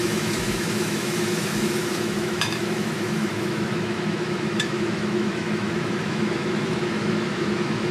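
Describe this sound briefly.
A steady whirring hum with an even hiss, like a kitchen appliance fan running.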